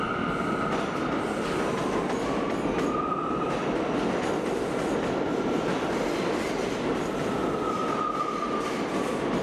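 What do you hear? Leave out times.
A New York City subway train of R179 cars running through an underground station, with a steady loud rumble of wheels on rail and clicking over the joints.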